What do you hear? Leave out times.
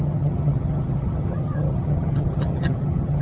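Kenworth T680 semi truck cruising, heard from inside the cab: a steady low engine and road rumble.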